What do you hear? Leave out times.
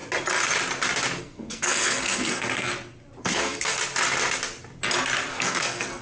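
Small game pieces clicking and clattering against a game board and its case as they are handled and set out.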